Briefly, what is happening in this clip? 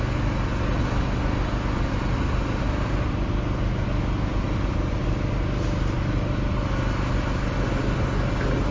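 Heavy truck's diesel engine idling steadily, an even low hum.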